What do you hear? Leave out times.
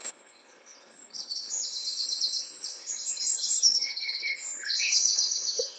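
Songbirds singing.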